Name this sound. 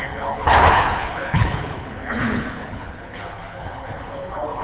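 football kick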